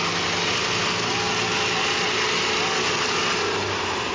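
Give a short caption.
Two diesel tractors, a Mahindra 575 and a Farmtrac, running hard at high throttle as they pull against each other in a tug of war. The loud engine note holds steady.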